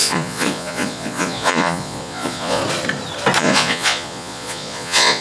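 Several separate plastic knocks and clicks from a car's coolant expansion tank being worked loose and lifted out of the engine bay by hand.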